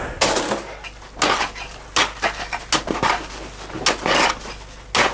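Long-handled iron hand tool chopping and scraping into packed snow and ice, an irregular crunching strike about once a second with a few sharper knocks among them.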